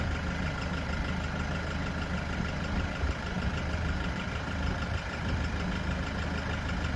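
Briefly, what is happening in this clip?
Toyota Avensis 2.0 D-4D four-cylinder turbodiesel engine idling steadily.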